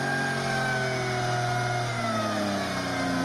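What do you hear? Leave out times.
Toyota 4Runner's engine revving hard as it climbs out of the mud.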